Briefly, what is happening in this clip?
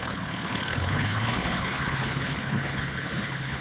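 Kubota tractor's diesel engine running as its front blade pushes and levels dirt.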